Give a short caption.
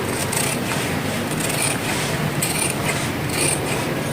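Tailoring scissors cutting cloth.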